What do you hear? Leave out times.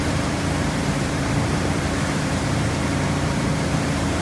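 Motorboat engine running steadily at a constant pitch, under a broad rush of water and wind noise.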